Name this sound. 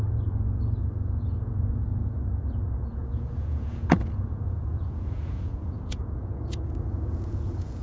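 car door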